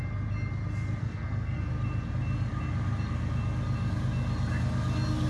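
A pair of GE Evolution-series diesel locomotives, an ES44C4 leading an ES44DC, rumbling steadily on an approaching empty coal train and growing slightly louder, with a grade-crossing bell ringing.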